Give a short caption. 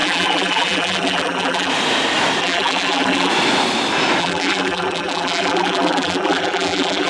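Airbus A320 jet engines at climb-out power just after takeoff.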